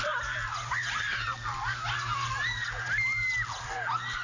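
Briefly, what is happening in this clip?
A steady electric buzz, a comic electrocution effect from a plugged-in appliance, with a woman shrieking and wailing over it in rising and falling cries.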